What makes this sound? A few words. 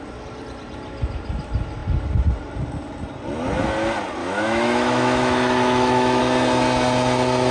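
leaf blower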